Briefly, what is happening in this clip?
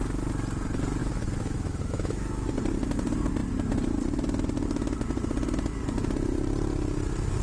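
Trials motorcycle engine heard close up from the bike itself, its pitch rising and falling again and again with the throttle as it picks its way up a rocky trail, with a few short knocks along the way.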